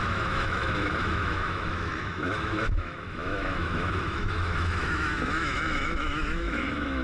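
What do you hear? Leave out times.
KTM 250 SX two-stroke motocross bike engine racing, its pitch rising and falling again and again as the throttle opens and closes, over a steady rush of wind.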